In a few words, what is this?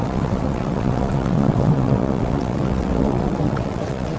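thunderstorm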